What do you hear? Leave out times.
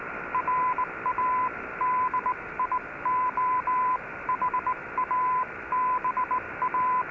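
Morse code sent as a keyed tone of short and long beeps, heard through a weak, noisy shortwave AM broadcast on a communications receiver. Under it run a constant static hiss and a faint steady whistle, and the sound is narrow and telephone-like.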